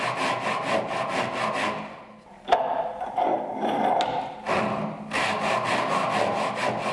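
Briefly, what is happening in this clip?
Japanese Ryoba pull saw making a 45-degree cut through a small wooden workpiece.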